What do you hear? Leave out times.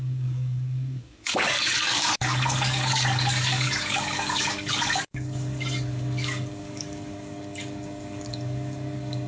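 Switches on a power strip click a few times. A low hum starts.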